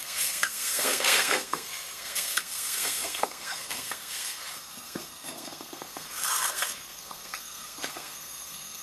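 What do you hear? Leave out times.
A long thin rolling pin (oklava) rolling dough out on a floured wooden board.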